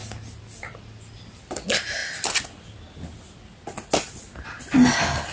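Stiff printed paper quiz cards being picked up and handled: a few brief rustles and flicks, quiet in between.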